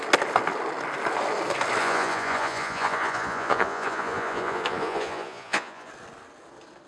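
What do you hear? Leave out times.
Skateboard wheels rolling over concrete pavement in a steady rough rumble.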